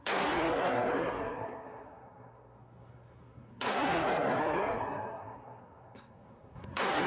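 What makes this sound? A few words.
gunshot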